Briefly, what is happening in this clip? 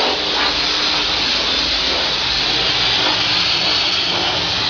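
SATA compressed-air paint spray gun hissing steadily as it sprays paint onto a car body.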